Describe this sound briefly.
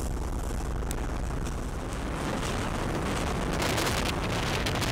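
Wind buffeting the microphone over the steady low rumble of a motorboat's engine and rushing water as the boat runs through choppy sea.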